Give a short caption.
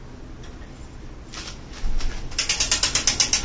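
Mountain bike rear freehub ratcheting.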